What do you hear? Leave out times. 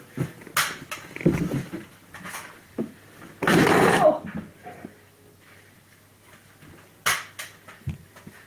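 Irregular knocks, clicks and rustling.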